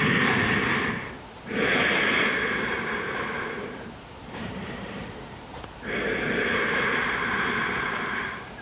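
A person breathing deeply and audibly during a yoga stretch: three long, slow breaths with short pauses between them.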